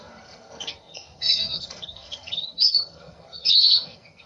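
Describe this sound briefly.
Domestic canaries chirping: short, high chirps in scattered bursts.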